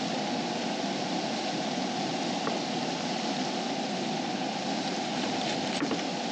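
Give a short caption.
Potato fries sizzling steadily in hot oil in a frying pan, with a handful of sharp knife knocks on a wooden cutting board as vegetables are chopped.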